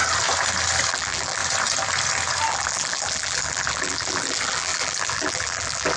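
An egg frying in oil in a pan, sizzling steadily with fine crackles.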